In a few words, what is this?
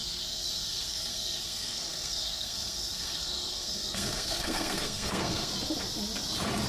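pigeon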